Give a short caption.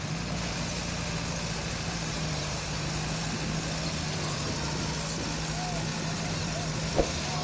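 Massey Ferguson tractor diesel engine running at a steady speed.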